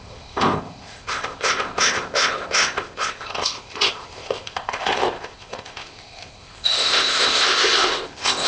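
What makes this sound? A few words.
cordless drill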